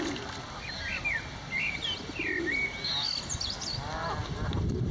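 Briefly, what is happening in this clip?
Birds calling at the water: many short high peeps and chirps.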